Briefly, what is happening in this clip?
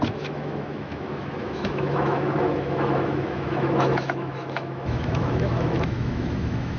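A few sharp metallic clicks and rattles from a wire dog crate's door being handled, over a steady low hum.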